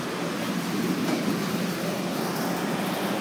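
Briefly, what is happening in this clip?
Cabin noise inside a 1966 MR-63 rubber-tyred Montreal metro car in service: a steady rumble and hum.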